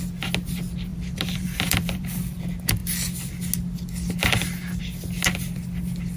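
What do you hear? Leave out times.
Metal circular knitting needles clicking and tapping together as stitches are purled, with faint rubbing of cotton yarn.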